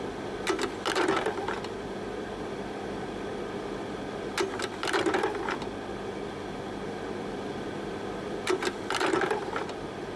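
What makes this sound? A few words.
mechanical clatter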